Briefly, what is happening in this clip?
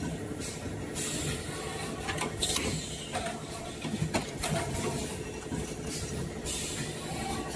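Blister card packing machine running: a steady machine hum with repeated sharp clanks and several short bursts of air hiss from its pneumatic cylinders.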